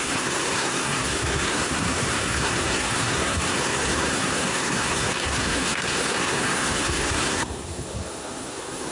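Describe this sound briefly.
Machete chopping bamboo.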